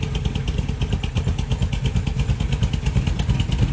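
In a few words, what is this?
truck engine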